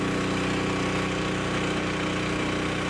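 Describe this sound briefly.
Portable band sawmill's 14 hp engine running under load while the blade saws a log, its note shifting a few times.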